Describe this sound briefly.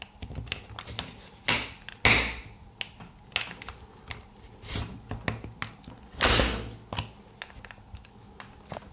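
A thin metal blade scraping and clicking along the seam of a screwless plastic remote-control case as it is pried at, with a few louder plastic clicks and cracks where the snap-fit halves resist.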